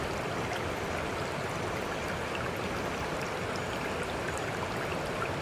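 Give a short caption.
Steady running-water ambience with faint scattered drips, even and unchanging throughout: the masking track of a subliminal audio, under which affirmations are meant to sit unheard.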